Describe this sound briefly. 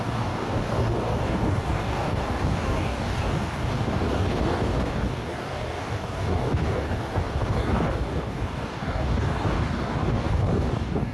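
1966 Dodge Dart GT's V8 engine idling steadily after a cold start, a low even rumble heard from beside the open engine bay.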